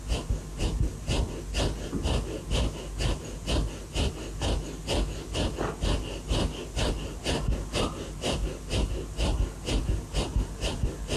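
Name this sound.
breathing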